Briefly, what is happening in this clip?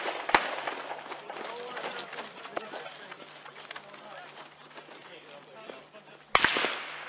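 Small-arms gunfire during a firefight.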